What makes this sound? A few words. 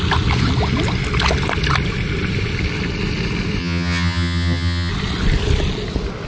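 wind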